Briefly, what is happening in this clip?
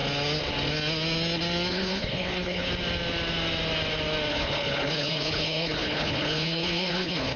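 A shifter kart's Rotax DD2 125cc two-stroke engine heard onboard under hard driving. Its pitch climbs and falls over and over as the kart accelerates out of corners and lifts into them, with a few sudden jumps in pitch.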